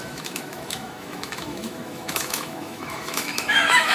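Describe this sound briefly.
Crinkly foil snack bag rustling and crackling in small hands, in scattered light ticks.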